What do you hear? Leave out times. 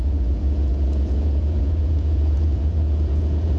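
A car driving on a wet road in rain, heard from inside the cabin.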